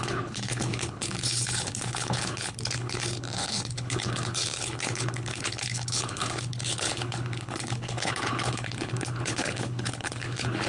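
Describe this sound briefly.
Pokémon booster pack being torn open by hand.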